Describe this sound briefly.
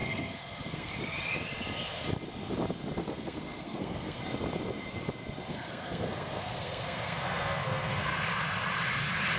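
F-15E Strike Eagle jets' twin engines running loud as the jets taxi and line up.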